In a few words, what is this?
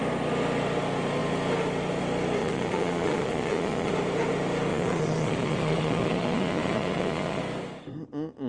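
sawmill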